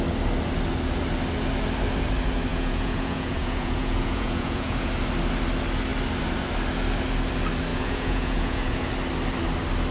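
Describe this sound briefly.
Car engine idling as the car creeps forward at walking pace: a steady low hum with the even noise of surrounding traffic.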